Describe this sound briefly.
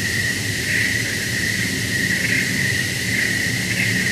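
Crickets trilling in a steady, unbroken high chorus, over a low steady hum.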